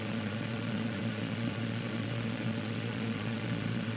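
A steady low hum with an even hiss over it, as of a fan or appliance running in a small room, with a single short click at the very start.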